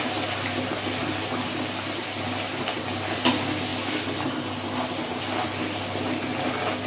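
A wheat-flour puri deep-frying in hot oil in a kadhai: a steady sizzle and bubbling. One sharp tap of the perforated metal skimmer against the pan comes about three seconds in.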